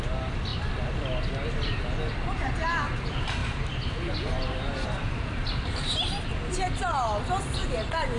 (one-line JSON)
{"title": "信義公園, Banqiao Dist., New Taipei City - walking in the Park", "date": "2017-04-30 16:39:00", "description": "walking in the Park, Traffic sound, Child, sound of the birds", "latitude": "25.00", "longitude": "121.46", "altitude": "22", "timezone": "Asia/Taipei"}